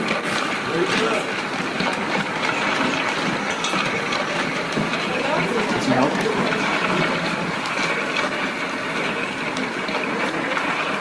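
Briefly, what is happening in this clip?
Steady, indistinct chatter of a group of people talking in a room, with no single voice standing out.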